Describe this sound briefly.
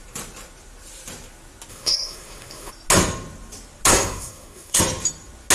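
Hammer striking metal, driving the old ball joint out of a truck's lower control arm: a few light taps and a ringing strike.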